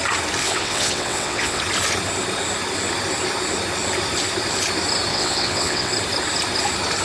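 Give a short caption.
River water running steadily over rocks, with night insects trilling in fast, evenly pulsed high-pitched series.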